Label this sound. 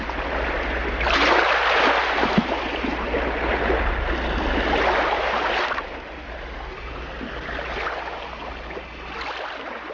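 water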